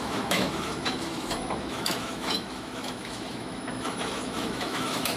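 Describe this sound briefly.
Automatic walnut cake machine running: its metal mold plates clack and click irregularly as they move along, over a steady mechanical noise.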